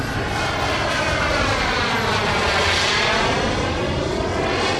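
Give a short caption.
Jet-fuelled turbine engine of a large radio-controlled F-16 model jet running in flight. Its whine and rushing noise swell and fade as it makes passes.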